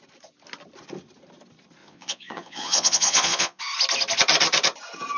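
Makita 40V cordless impact driver sinking a long screw into framing lumber: two bursts of rapid hammering, about a second each, starting about two and a half seconds in, with a short pause between.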